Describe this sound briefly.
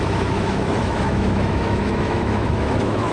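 Rental racing kart's engine heard onboard at racing speed, its pitch slowly rising and falling as the kart accelerates and slows through the corners, over steady wind and tyre noise.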